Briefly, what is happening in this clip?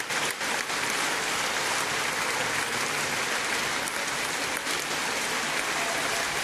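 Concert audience applauding.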